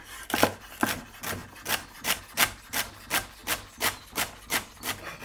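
Kitchen knife chopping vegetables on a cutting board with quick even strokes, about three a second, stopping a little before the end.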